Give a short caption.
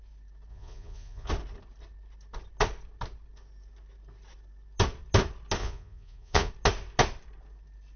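Hard plastic parts of a laser multifunction printer's scanner unit knocking and clicking against the printer body as it is handled and fitted back into place. A few scattered taps.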